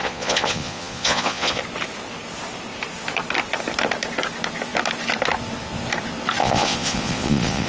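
Plastic soft drink bottle crackling and clicking in irregular clusters of sharp snaps, busiest in the middle, as a cairn terrier plays with it.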